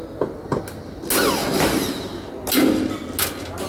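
Cordless drill driver run in two short bursts on the grille screws of a speaker cabinet, its pitch falling away each time the trigger is let go, with a few light clicks of the bit and screws between.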